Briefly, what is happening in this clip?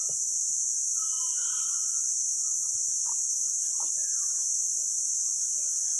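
A steady, high-pitched chorus of insects drones throughout, with scattered sharp crackles and snaps from dry leaf litter and twigs and a few short bird chirps.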